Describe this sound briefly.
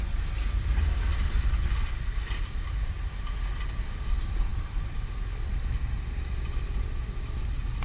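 Ride noise on a Honda SH150i scooter.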